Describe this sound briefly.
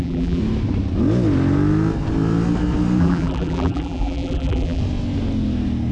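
Yamaha Raptor quad's single-cylinder engine being ridden hard, its pitch climbing through the revs and dropping back again and again.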